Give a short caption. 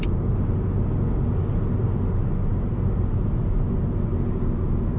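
Cabin sound of an Alfa Romeo Giulietta 1.75 TBi turbocharged four-cylinder at a steady expressway cruise, with tyre and road noise underneath.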